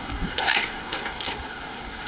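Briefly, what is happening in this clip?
Irregular metallic clicks and clacks from a vintage Altenburger Synchron caliper brake on a bicycle's front wheel being worked, its arms snapping open and shut; several clicks leave a short ringing tone. The brake has just been lubricated with WD-40 and now moves freely.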